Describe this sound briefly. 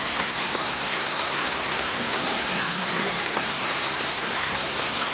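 Steady rain sound, an even hiss with fine scattered drop ticks, used as the masking track of a subliminal. A faint, indistinct voice murmurs beneath it now and then, which would be the buried affirmations.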